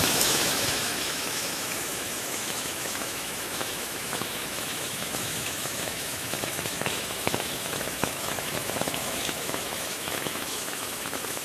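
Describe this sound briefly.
Rain falling on pavement.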